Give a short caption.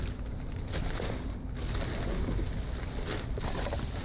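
Items being rummaged through and knocked about in a dumpster.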